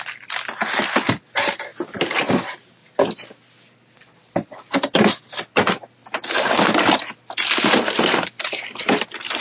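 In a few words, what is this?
plastic bag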